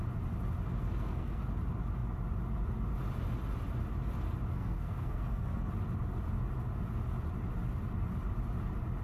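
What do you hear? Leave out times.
Steady low rumble of a car driving, heard from inside the cabin: tyre noise on rough asphalt mixed with the engine, holding even throughout.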